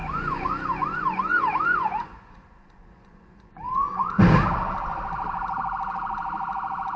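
Fire department rescue ambulance siren: a yelp sweeping up and down about twice a second, which stops, then starts again with a rising wail. About four seconds in, a loud crash as a red SUV hits the ambulance's side, and the siren then runs on as a fast warble.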